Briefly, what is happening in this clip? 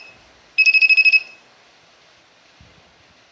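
Phone ringer circuit built on a 4060 IC, sounding through a small buzzer.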